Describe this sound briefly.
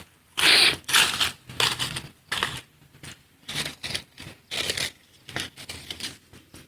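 Dry fallen teak leaves crunching and rustling as the leaf litter is pushed aside, in a string of short, irregular bursts.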